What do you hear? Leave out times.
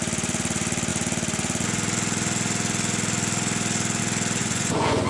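Toro Wheel Horse 8/25 riding mower's 8 hp single-cylinder Briggs & Stratton engine running steadily.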